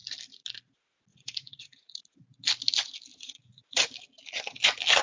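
A Black Diamond hockey card pack being torn open, its wrapper crinkling and tearing in a series of short rustling bursts, loudest about halfway through and again near the end.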